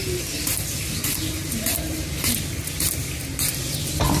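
Knife slicing through eggplant into thin rounds, with about six crisp cuts coming roughly every half second or so, and a dull knock near the end.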